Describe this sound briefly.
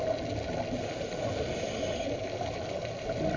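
Underwater recording of a scuba diver breathing through a regulator: a steady watery rush.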